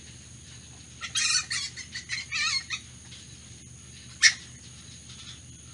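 Flying fox (fruit bat) calling: a quick series of squawking calls lasting about two seconds, then a single short call a little later.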